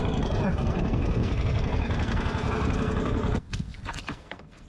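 Loud, steady wind buffeting the microphone, a rumbling noise heaviest in the low end. It drops away suddenly about three and a half seconds in, after which a few faint clicks are heard.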